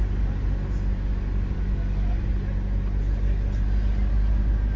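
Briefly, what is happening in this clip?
A car's engine and road noise heard from inside the cabin while driving, a strong low rumble.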